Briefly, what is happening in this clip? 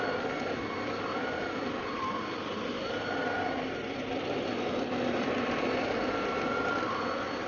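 Household vacuum cleaner running steadily while vacuuming the floor, its motor whine drifting up and down in pitch.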